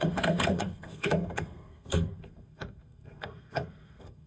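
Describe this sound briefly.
Irregular clicks, taps and light metallic clatter of small hand tools and parts being worked on a Homelite Super XL-923 chainsaw during reassembly.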